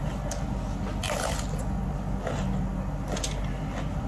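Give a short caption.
Mukbang eating sounds.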